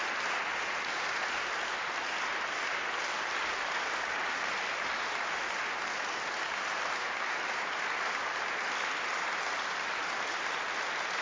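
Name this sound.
audience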